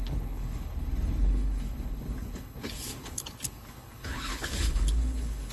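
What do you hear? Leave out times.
Jeep Wrangler running at crawling speed over rough off-road ground, heard from inside the cabin.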